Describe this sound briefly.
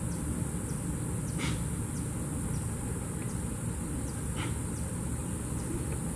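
Steady, high-pitched drone of a tropical insect chorus.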